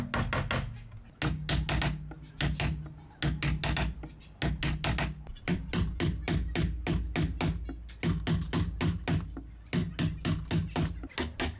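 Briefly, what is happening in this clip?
Steel woodworking chisel driven into a wooden beam by rapid runs of blows, chopping out a mortise.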